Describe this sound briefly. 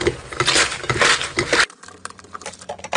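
Hands squeezing, stretching and pressing slime, with dense sticky crackling and popping of air pockets.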